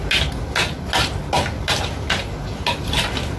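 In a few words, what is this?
spoon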